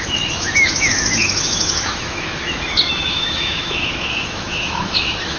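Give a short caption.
Forest-and-birdsong soundscape from a relaxation app.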